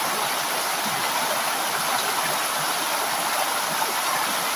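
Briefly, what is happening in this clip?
Mountain river running steadily: an even rush of flowing water, more hiss than rumble, with no change or break.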